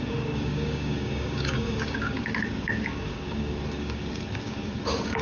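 Green tea milk pouring from a paper carton into a glass, with a few short glugs about halfway through. A single sharp knock near the end.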